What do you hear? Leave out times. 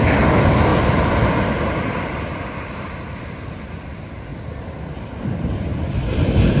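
Big ocean surf breaking on the beach.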